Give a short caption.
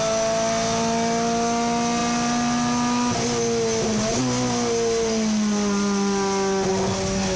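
Renault Clio Cup race car's four-cylinder engine heard from inside the cockpit under racing load.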